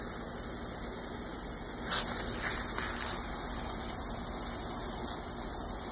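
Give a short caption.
Outdoor insect chorus: a steady, high-pitched, finely pulsing trill.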